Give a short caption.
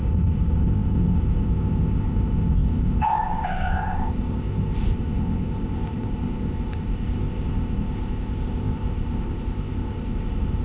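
Car engine running steadily, heard from inside the cabin.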